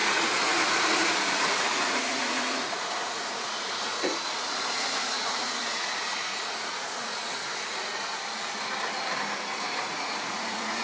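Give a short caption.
Model railway locomotive, a BR blue Class 50 diesel model, running round the layout with its coaches: a steady whir of the small electric motor and wheels rolling on the track.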